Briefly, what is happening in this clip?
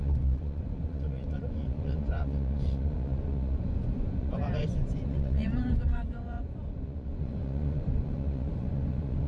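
Car cabin noise while cruising on an expressway: a steady low road and engine rumble.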